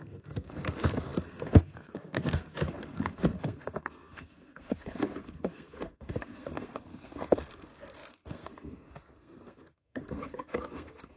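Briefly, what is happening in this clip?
Scissors cutting through packing tape on a cardboard shipping box.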